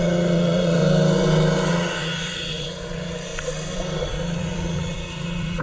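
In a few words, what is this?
underwater thruster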